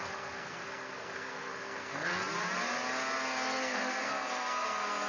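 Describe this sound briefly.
Racing snowmobile engine idling steadily.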